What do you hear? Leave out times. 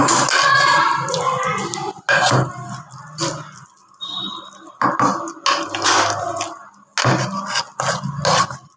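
Metal potato masher mashing boiled potatoes and peas in an aluminium pressure-cooker pot, with irregular knocks and scrapes of the masher against the pot.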